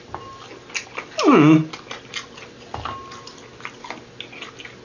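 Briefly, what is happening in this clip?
Close-up chewing and smacking of fried chicken wings, with many short wet clicks and crunches.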